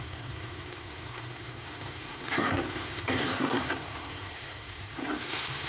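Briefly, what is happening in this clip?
Spatula scraping and tossing flat rice noodles in a wok.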